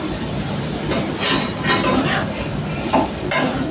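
Metal spatula scraping and clanking against a metal kadai (wok) as chow mein noodles are stir-fried, in irregular strokes with two louder clanks, over a steady faint sizzle from the pan.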